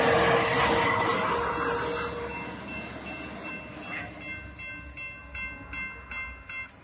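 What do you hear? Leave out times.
GO Transit bilevel passenger coaches rolling past, with wheels clattering over the rail joints and steady high ringing tones over the top.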